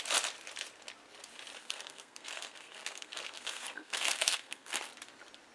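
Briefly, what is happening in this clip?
Plastic bag crinkling and rustling in uneven bursts as it is handled.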